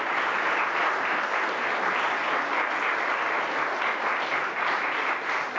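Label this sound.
crowd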